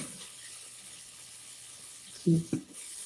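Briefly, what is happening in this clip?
Food-prep handling at a kitchen counter: scattered soft clatters and knocks of utensils and dishes over a steady faint hiss.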